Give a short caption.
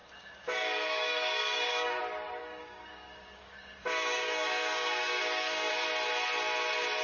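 Nathan Airchime K5LLA five-chime horn on a Norfolk Southern diesel locomotive.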